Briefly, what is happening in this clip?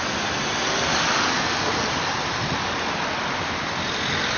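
Steady road traffic noise from a busy roundabout.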